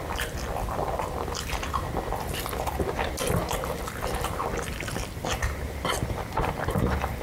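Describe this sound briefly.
A person chewing and biting food close to the microphone while eating curry and rice by hand: faint, scattered mouth smacks, clicks and crunches with no words.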